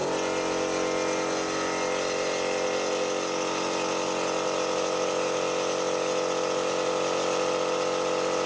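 A small 2 horsepower direct-drive air compressor switched on, starting suddenly and then running loud and steady.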